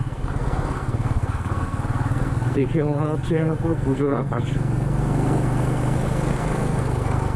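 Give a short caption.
Royal Enfield Meteor 350's single-cylinder engine running under way, heard from the rider's seat.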